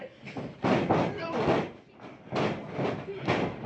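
A series of sharp smacks and thuds, about six in four seconds, from a pro wrestler striking a downed opponent on the ring canvas, with crowd voices between the blows.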